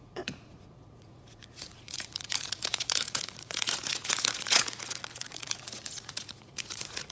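Foil wrapper of a trading card pack being torn open and crinkled by hand: a dense crackling from about one and a half seconds in until near the end, loudest in the middle.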